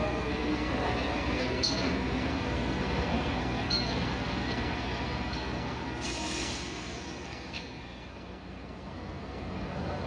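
Freight train of ZZOW ballast hopper wagons rolling slowly past: a steady rumble with a few short high wheel squeaks. About five and a half seconds in there is a brief hiss, and the sound then drops quieter.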